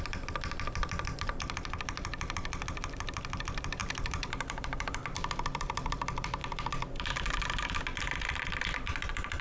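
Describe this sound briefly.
Fast, steady typing on a mechanical keyboard, a top-mount FBTKL with Gateron Ink switches in a flexible POM plate on a solder PCB: a quick run of key clacks with a brief pause near the three-quarter mark.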